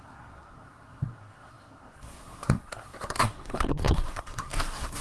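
Trading-card hobby box being opened and its foil-wrapped card packs handled: crinkling and rustling of cardboard and wrappers, starting about one and a half seconds in.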